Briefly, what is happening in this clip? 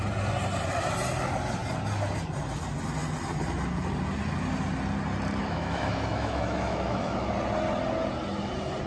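Several derby car engines running and revving together, loud and steady.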